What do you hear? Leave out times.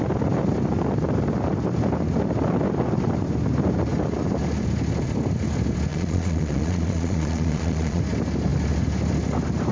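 Wind rushing steadily across the microphone over the low rumble of a pickup truck's engine crawling at low speed over slickrock.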